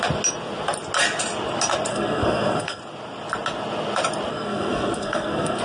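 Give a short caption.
Harbor Breeze Edenton ceiling fan spinning with a steady whoosh while it is rocked into a wobble. Its housing and light kit give irregular sharp clinks and rattles, about fifteen to twenty in all.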